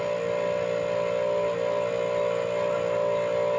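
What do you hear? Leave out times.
Construction manlift's electric hoist motor running with a steady, many-toned hum.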